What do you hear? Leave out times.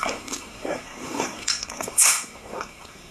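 Close-up eating sounds: a piece of chicken on the bone being bitten, gnawed and chewed, with repeated small crunches and wet mouth sounds.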